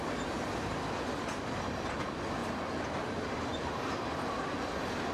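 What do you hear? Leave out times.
Tank cars of a crude oil train rolling past: steady rolling noise of steel wheels on the rails, continuous and unchanging in loudness.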